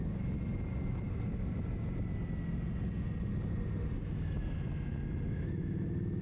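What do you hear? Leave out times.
Motorcycle engine running steadily at road speed, recorded on board the bike.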